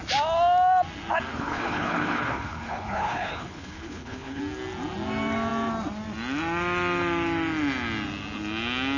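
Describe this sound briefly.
Weaner calves bawling.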